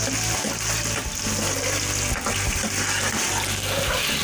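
Potato chunks shallow-frying in hot oil in a nonstick pan, sizzling steadily, with occasional knocks and scrapes as they are turned over.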